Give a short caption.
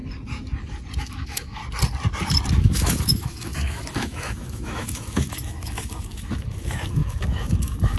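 A chocolate Labrador panting hard while carrying a log, with rustles and light footfalls on grass over a low uneven rumble.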